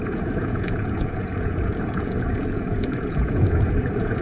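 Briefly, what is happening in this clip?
Underwater sound: a steady rushing noise full of small scattered clicks, from air bubbles streaming up from the divers' helmets.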